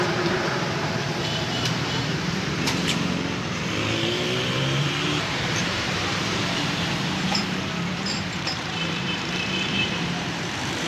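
Steady roadside traffic noise from passing cars and engines, with people's voices mixed in.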